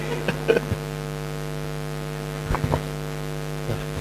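Steady low electrical mains hum with a faint buzzing edge, with a few faint short sounds about half a second in and again near three seconds.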